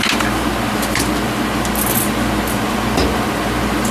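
A few light clicks and clinks of small tools and objects being handled on a workbench: two close together at the start, one about a second in and one after three seconds, over a steady low hum.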